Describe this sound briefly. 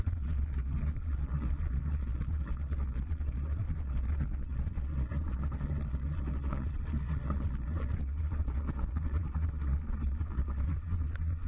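Steady wind rumble and buffeting on a handlebar-mounted camera's microphone while riding down a dirt trail, with a noise haze above the low rumble.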